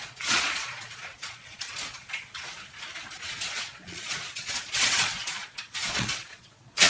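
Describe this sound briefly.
Crumpled brown paper crackling and rustling in irregular bursts as kittens pounce and scamper across it.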